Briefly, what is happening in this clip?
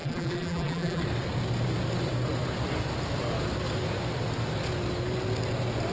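A Lego monorail train's small electric motor running steadily as the train travels along its track, heard up close on board, with a steady whirring tone.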